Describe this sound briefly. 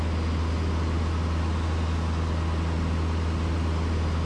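Cessna 152's four-cylinder Lycoming piston engine and propeller running at a steady power setting, a constant loud drone with a deep hum and no change in pitch, as in level flight.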